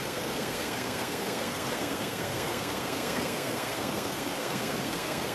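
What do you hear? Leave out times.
A stream running steadily, an even rush of water with no change in level.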